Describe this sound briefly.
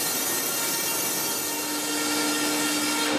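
Primultini vertical log band saw cutting lengthwise through a log, a dense, loud sawing noise.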